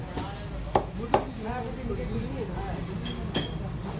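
Heavy knife chopping fish on a wooden stump block: two sharp chops about a second in and a lighter knock later.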